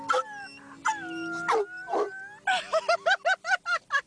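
A dog and a person howling together, with long, drawn-out wavering howls. From about two and a half seconds in comes a quick run of short rise-and-fall yelps, about six a second.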